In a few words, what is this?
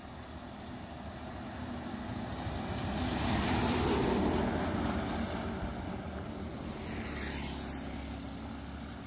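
truck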